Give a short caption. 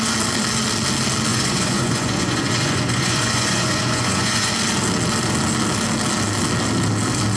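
A loud, steady mechanical hum with a low drone, unchanging throughout, like an engine or motor running.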